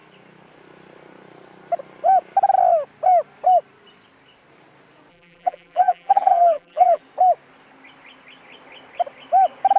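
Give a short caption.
Spotted dove cooing.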